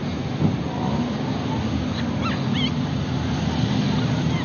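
Steady street traffic noise, with a few short high squeaks about two and a half seconds in.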